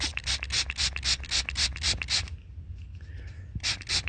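Gloved fingertip rubbing soil off a small lead token held in the palm: quick scraping strokes, about four a second, that stop about two and a half seconds in and start again near the end.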